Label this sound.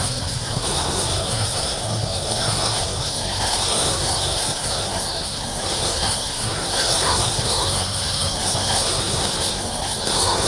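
dog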